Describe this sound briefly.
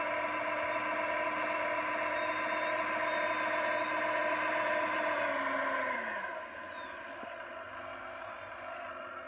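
Drive motors and gearing of a radio-controlled O&K L25 scale wheel loader whining steadily under load as it pushes its bucket into a pile of soil.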